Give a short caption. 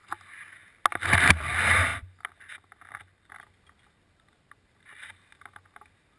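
Close rustling and scraping with a few sharp clicks as the skier shifts and lifts the ski poles.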